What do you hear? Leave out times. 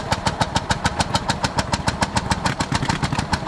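Vintage farm tractor engine running.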